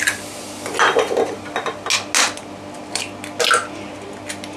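Eggs being cracked into a plastic measuring jug: a run of sharp taps and clicks from the eggshells breaking and the shells being set down on a saucer.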